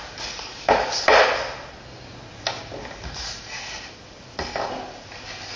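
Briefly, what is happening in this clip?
Cardboard model rifle being handled: scattered knocks, taps and scraping of its cardboard parts.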